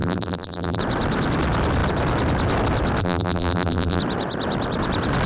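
Loud wind rushing and buffeting over the microphone of a rocket's onboard camera during descent. Underneath runs a fast, high-pitched pulsing beep, about nine pulses a second.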